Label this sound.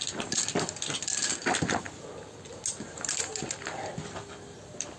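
carabiner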